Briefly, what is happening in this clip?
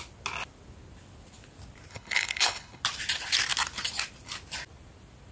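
Small paperboard cosmetics carton being handled and opened.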